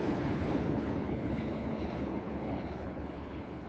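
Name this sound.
heavy vehicle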